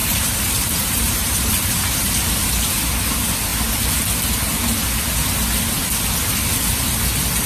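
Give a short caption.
Steady rain falling, an even hiss with scattered taps of single drops.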